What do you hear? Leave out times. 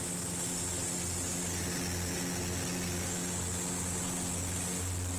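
The twin four-cylinder Lycoming piston engines and propellers of a Beechcraft Duchess run at takeoff power, heard inside the cockpit.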